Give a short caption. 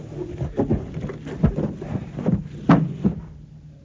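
A man coughing over and over in harsh fits, many coughs ending in a short falling voiced rasp, over a steady low hum.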